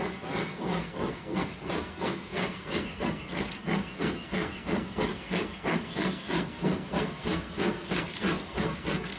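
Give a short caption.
Steam locomotive working hard, its exhaust chuffing in a steady, even rhythm and growing louder as it approaches.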